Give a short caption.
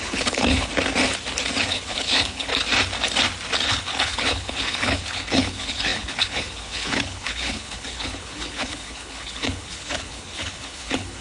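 Freezer frost crunching: an uneven run of crackles and scrapes.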